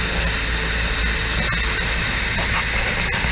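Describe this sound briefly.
Steady hiss and low rumble of outdoor background noise.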